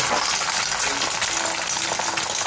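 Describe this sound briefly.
Sandwich frying in a pan: a steady crackling sizzle with scattered small pops.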